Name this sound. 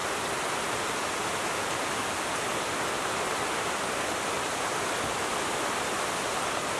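rain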